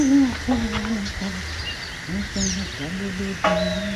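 People talking at a distance, with birds giving short high chirps over the voices.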